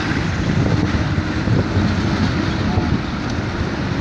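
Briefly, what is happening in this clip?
Bus engine running and rumbling road noise while driving along, heard from inside the bus through an open window.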